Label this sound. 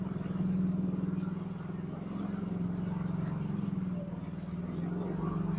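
motorcycle engine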